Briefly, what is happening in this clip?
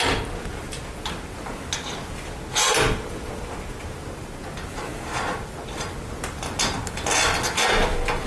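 Thin steel safety cable for a garage door extension spring being threaded through the holes of a perforated metal hanger.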